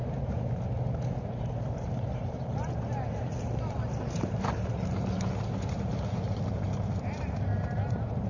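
Hoofbeats of a horse loping on arena sand.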